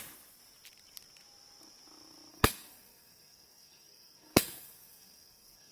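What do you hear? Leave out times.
Consumer fireworks firing roman-candle shots.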